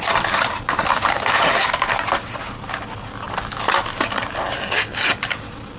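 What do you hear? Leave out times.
A Hot Wheels blister pack being torn open by hand: plastic blister and cardboard backing crinkling, tearing and snapping.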